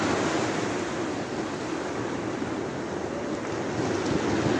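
Sea surf breaking and washing up the sand in a steady rush that swells a little near the start and again near the end, with wind rumbling on the microphone.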